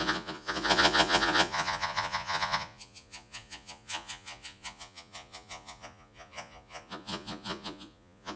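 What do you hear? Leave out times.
Typing on mechanical keyboards.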